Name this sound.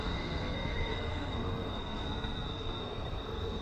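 freight train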